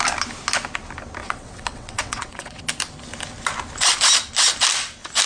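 Light clicks and knocks of a plastic engine cooling shroud being handled and seated on a scooter engine. About three and a half seconds in come five short bursts from a cordless power driver running in the shroud's 8 mm bolts.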